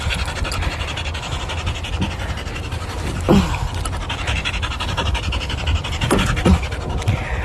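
A dog panting, with a short sharp knock a little over six seconds in.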